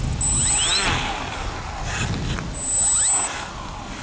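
The radio-controlled floatplane's motor and propeller revved up briefly twice, each time rising in pitch, with a high steady whine, then dropping back.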